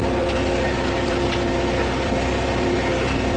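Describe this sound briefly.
Tractor engine running steadily as the tractor is driven, heard from inside the cab.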